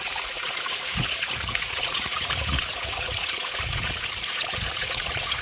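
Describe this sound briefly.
Water of a small mountain stream trickling and splashing over mossy rocks: a steady, even rush, with irregular low rumbles underneath.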